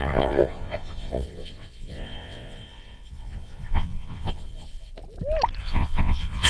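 Water gurgling and bubbling around a freediver's camera underwater, with a constant low rumble and many sharp clicks and knocks. Near the end the water sloshes as the diver surfaces, and a couple of short rising-and-falling tones are heard.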